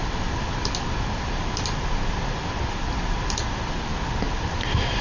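A few faint computer mouse clicks, several of them quick pairs, spaced a second or two apart, over a steady low hiss.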